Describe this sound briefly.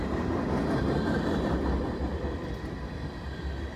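Freight train cars rolling past, steel wheels rumbling and clacking over the rails with a thin high wheel squeal above.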